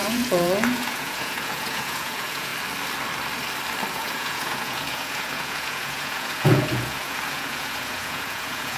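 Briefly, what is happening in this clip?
Fish with tomato, onion and ginger sizzling steadily in a nonstick wok, with a few light knocks from the utensils.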